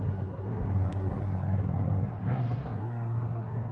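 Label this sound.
motor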